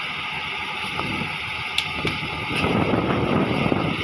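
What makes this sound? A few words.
bulldozer engine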